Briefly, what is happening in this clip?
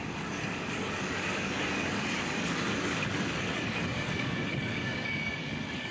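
Electric-hauled passenger train of vintage blue Wagons-Lits coaches rolling slowly past along the platform.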